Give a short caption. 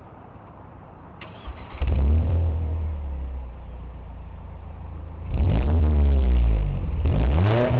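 Mercedes C230 Kompressor's supercharged four-cylinder engine revved repeatedly through an aftermarket Magnaflow muffler.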